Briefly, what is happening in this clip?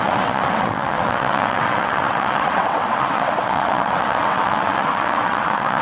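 Steady traffic noise coming out of a highway road tunnel's mouth.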